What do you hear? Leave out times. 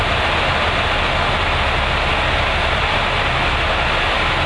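Steady roar of an aircraft in flight heard from inside the cabin: an even rush of jet engines and airflow with no changes in pitch.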